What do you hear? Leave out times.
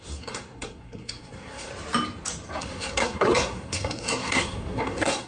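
Spoons and chopsticks knocking and clinking against bowls and a metal tray during a meal, in scattered short clicks.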